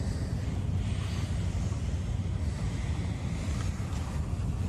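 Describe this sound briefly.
Steady low rumble of wind on the microphone.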